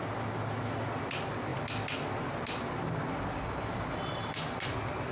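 Six sharp plastic clicks spread over a few seconds, from buttons being pressed on a Digitek DFL-044 camera flash and the unit being handled, with a faint brief high tone just before the last two. A low steady hum runs under them.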